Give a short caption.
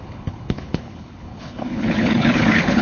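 Office chair casters rolling over a concrete sidewalk.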